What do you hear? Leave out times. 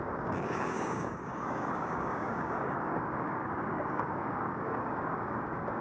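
Steady wind rumble buffeting the camera microphone on an open boat.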